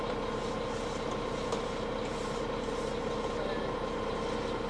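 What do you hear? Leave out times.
Concrete mixer truck engine running steadily as concrete is discharged down its chute. A sharp click or knock is heard late on.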